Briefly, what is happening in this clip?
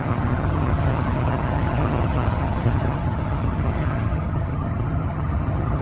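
Car driving on a city road, heard from inside the cabin: a steady low rumble of engine and tyre noise.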